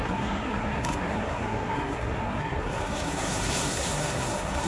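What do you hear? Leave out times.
Steady hum and hiss of a running car, heard from inside the cabin.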